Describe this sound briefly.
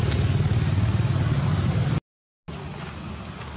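A motor vehicle engine running close by, a steady low rumble.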